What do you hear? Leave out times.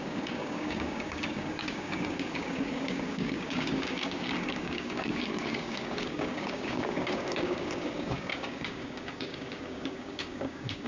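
Hornby K1 OO-gauge model steam locomotive running with a coach.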